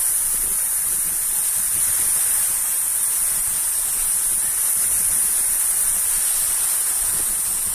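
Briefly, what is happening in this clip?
Sea surf: small waves breaking and washing up onto a shell-and-sand beach, a steady rushing hiss of water that swells and eases gently.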